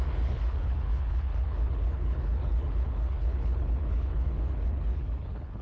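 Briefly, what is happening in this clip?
Steady, heavy low rumble with a rushing wash over it: the icebreaker USCGC Healy under way, its hull pushing through broken sea ice and water.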